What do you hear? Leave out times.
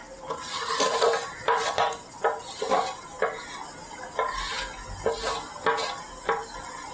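Water boiling in a pan while roasted vermicelli is pushed off a steel plate into it.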